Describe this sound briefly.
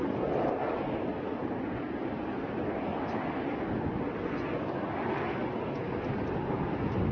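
Steady rushing noise of vapor venting around an RS-25 rocket engine on its test stand before ignition.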